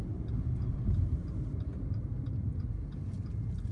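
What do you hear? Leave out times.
Steady low road and tyre rumble of a Fiat 500e electric car driving at speed, heard inside the cabin through a dashboard-mounted phone, with no engine note.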